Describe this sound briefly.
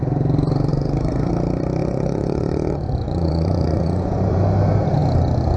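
Motorcycle engine running under way, its note stepping up and down as it accelerates and shifts through the gears, with a steady rush of wind and road noise over it.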